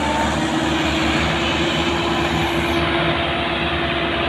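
Massey Ferguson 385 tractor's four-cylinder diesel engine running hard and steady, with a fast low pulse, as it pulls a heavily loaded sugarcane trolley on a chain.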